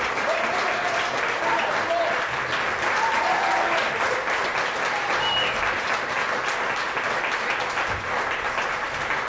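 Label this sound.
applause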